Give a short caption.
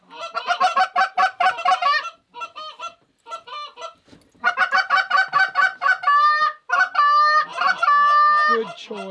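Goose calls blown hard and fast by several callers in the pit blind: rapid strings of clucks and honks, some notes breaking sharply upward, calling to geese working overhead. The calling stops briefly a few times.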